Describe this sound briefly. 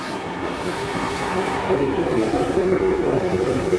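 Outboard motor of a small wooden boat running steadily under way, with water rushing past the hull and wind on the microphone.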